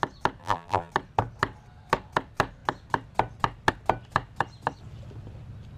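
Cleaver slicing a cucumber on a round wooden chopping board: quick, even knocks of the blade against the wood, about four a second, stopping about five seconds in.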